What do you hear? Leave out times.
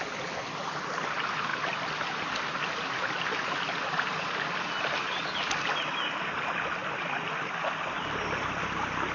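Shallow woodland brook running over stones and spilling over a low ledge in a small cascade: a steady babbling and splashing of water.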